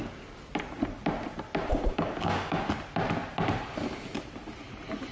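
Clear paint protection film being pulled and stretched by hand over a car's side mirror, giving a string of sharp, irregular pops and crackles. They are densest in the first four seconds and thin out near the end.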